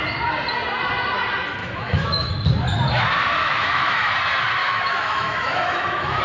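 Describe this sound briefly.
A volleyball rally on a hardwood gym court: the ball being struck and players' shoes on the floor, with indistinct voices and calls echoing in the large hall.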